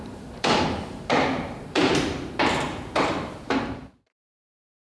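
A series of about seven loud, heavy knocks, each ringing out in reverberation and coming slightly faster toward the end. The sound then cuts off abruptly.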